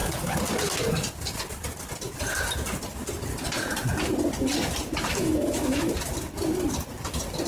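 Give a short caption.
Domestic pigeons cooing softly, with low wavering coos several times, among scattered faint clicks and rustles.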